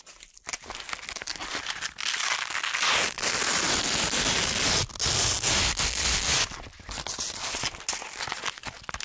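Velcro hook-and-loop strips being pulled apart by hand: a loud, dense crackling rip that starts about half a second in and runs on in long pulls, easing briefly about four and a half and six and a half seconds in.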